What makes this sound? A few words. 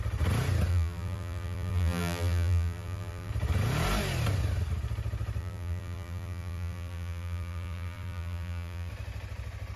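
motorcycle engine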